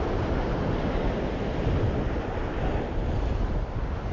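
Surf washing in over a shallow rocky reef shelf in a steady rush of foam, with wind buffeting the microphone in a low rumble.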